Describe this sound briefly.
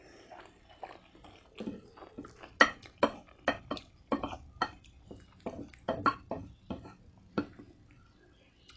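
Close-up eating sounds: a short slurp of spaghetti.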